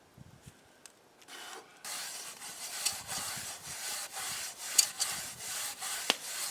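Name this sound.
pot scrubbing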